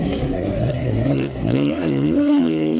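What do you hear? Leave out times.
Motocross bike engine heard close from an onboard camera at racing pace, its revs rising and falling over and over as the rider accelerates, shifts gear and backs off.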